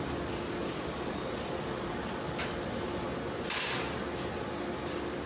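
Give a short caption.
Recycling-plant conveyor line running: a steady machinery noise with a constant hum as mixed waste pours off a rotating drum onto an inclined belt.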